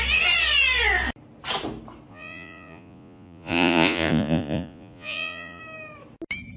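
A cat hisses and yowls in a harsh, noisy squall. After a sudden cut, a Siamese cat meows loudly several times: two drawn-out meows, a rougher cry between them, and a short one near the end.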